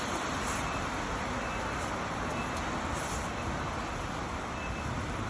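Suzuki GSX-R1000R's inline-four engine idling steadily through a one-off twin-outlet exhaust made as a copy of the GSX-RR race muffler.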